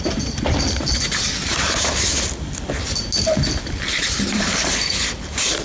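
Pages of a paperback workbook being turned and handled: soft, quiet paper rustling. A few short, faint high-pitched whines sound in the background.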